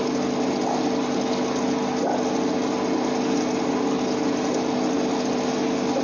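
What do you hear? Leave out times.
Aquarium pump humming steadily, with water bubbling and churning and a few faint ticks.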